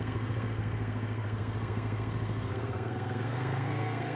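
Suzuki motorcycle engine, just started, running steadily and then revved up about three seconds in and held at a higher speed. It is being held near 5000 rpm so the stator's AC output can be measured.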